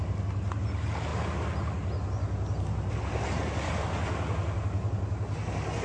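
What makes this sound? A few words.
boat engine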